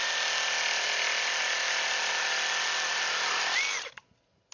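Milwaukee Super Sawzall brushless reciprocating saw cutting through a 4x6 wooden post: a steady high whine over the rasp of the blade. It stops suddenly about four seconds in, followed by a couple of faint clicks.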